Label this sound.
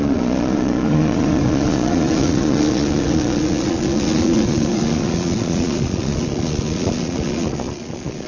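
outboard motor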